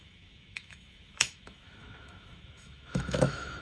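A few sharp plastic clicks from handling acrylic paint markers on a table, the loudest about one and a half seconds in, then a short burst of rattling and handling near the end.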